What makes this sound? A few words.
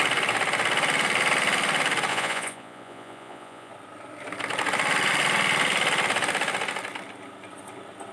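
sewing machine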